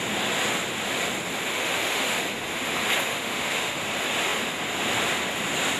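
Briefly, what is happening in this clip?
Rough lake waves breaking and splashing against a concrete breakwall, a steady rush of surf swelling with each wave, with wind buffeting the microphone.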